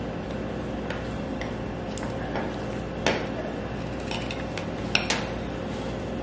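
QuickJack hydraulic hoses being handled and coiled, their metal threaded fittings giving a few light clinks, over a steady background hum.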